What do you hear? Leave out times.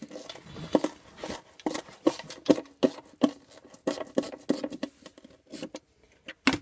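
Screwdriver turning out the screws that hold the plastic retainer over a Fisher & Paykel SmartDrive washer's spline drive: irregular clicks, creaks and scrapes of the screwdriver and screws in the plastic.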